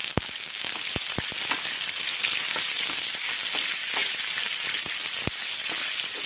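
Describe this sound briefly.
Onions, green chillies, garlic and tomato sizzling in hot oil in a steel pan while being stirred with a wooden spatula. A steady hiss with scattered sharp clicks.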